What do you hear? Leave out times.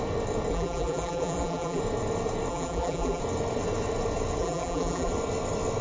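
Electric pottery wheel motor running at a steady speed with a constant hum.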